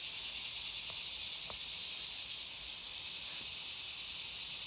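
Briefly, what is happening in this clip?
Chorus of insects in the trees.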